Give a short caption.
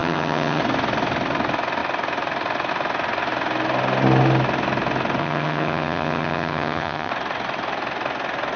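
Isuzu Panther diesel engine running steadily at idle with the radiator cap off, as during a coolant flush.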